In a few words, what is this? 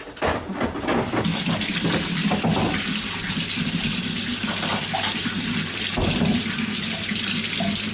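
water tap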